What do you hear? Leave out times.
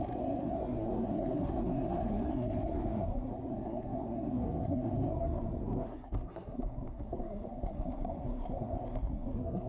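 Steady rush of wind and road noise from riding between lines of slow or stationary cars and a bus, with the engines of the queued traffic alongside.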